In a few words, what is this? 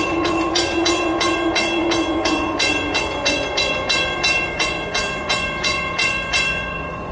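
crossing bell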